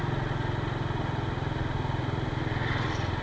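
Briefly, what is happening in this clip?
Small motor scooter engine running steadily while riding slowly, heard from the rider's seat.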